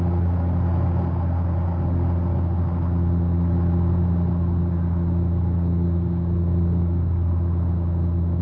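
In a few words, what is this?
engine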